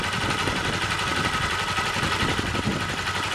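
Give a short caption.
Honda Silk Road's single-cylinder four-stroke engine idling steadily, with a rapid, even pulsing. It is running on flushing oil to clean out the inside before an oil change.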